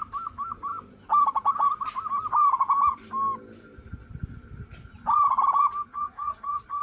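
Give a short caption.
Zebra doves (perkutut) cooing.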